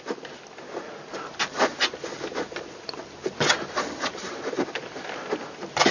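Irregular light taps and knocks, a few a second, of hands on a leather-hard clay pot held upside down on a turning potter's wheel as it is centred for trimming.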